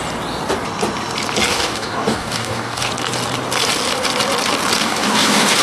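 Homemade erişte noodles being tipped from a bowl into a steel pot of boiling water: irregular rustling and soft splashes, busiest in the second half.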